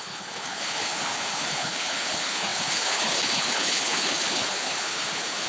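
Ocean surf breaking and washing up the beach, swelling a little louder midway, with some wind on the microphone.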